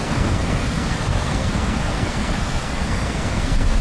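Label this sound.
water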